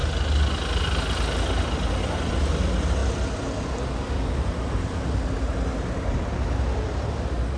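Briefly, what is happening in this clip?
City street traffic.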